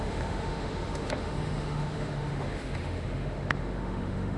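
Steady street traffic noise on a rain-wet road, a low rumble and hiss, with a few light taps or clicks.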